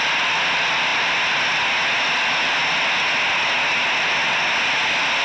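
Loud, steady hiss of heavy rain, with the high, even whine of the parked Eurowings airliner's turbines running on the stand.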